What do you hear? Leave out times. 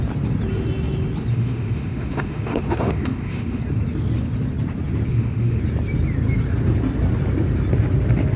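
Wind rumbling on the microphone outdoors.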